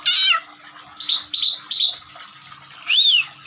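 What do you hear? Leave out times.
Caged oriental magpie-robin (kacer) calling in an agitated, aggressive state.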